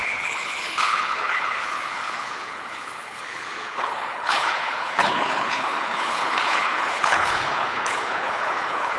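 Ice hockey play heard from on the ice: a hiss of skates on the ice, broken by several sharp clacks and thuds of sticks, puck and boards. A short steady high tone opens it.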